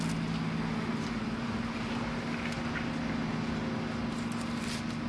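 A steady low mechanical hum over an even background noise, with a few faint clicks scattered through it.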